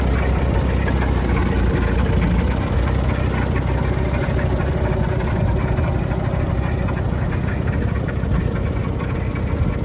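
Mercedes-Benz Unimog UX100's diesel engine idling steadily.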